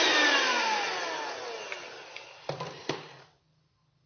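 Philips electric hand mixer's motor winding down after being switched off, its whine falling steadily in pitch and fading over about two seconds. A couple of sharp knocks follow about three seconds in.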